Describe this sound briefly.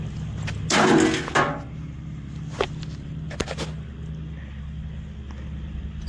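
Broken chunks of stone picked up and tossed into a loaded wheelbarrow.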